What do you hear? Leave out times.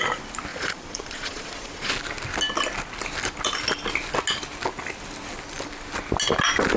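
Metal spoon clinking and scraping against a porcelain soup bowl as a man eats cold beet soup, in scattered light taps.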